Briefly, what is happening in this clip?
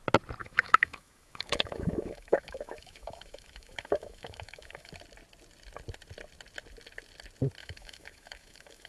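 Water sloshing and gurgling around a camera at and under the surface, with scattered splashes and knocks.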